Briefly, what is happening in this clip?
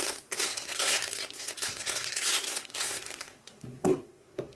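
Clear plastic packaging bags crinkling and rustling as parts are unwrapped by hand, in long stretches with a couple of short pauses. A few knocks as the parts are handled.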